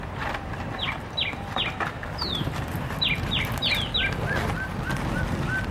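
Birds calling: a string of short, high notes that each drop in pitch, then a quicker run of softer repeated notes, about four a second, from about three and a half seconds in.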